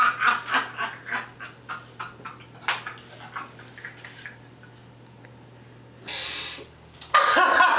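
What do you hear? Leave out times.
A man laughing hard in three long fits of rapid, rhythmic 'ha-ha-ha', each falling in pitch and trailing off.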